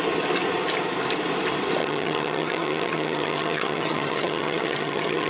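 Steady watery rushing from a vat of hot dye water, with a few faint ticks.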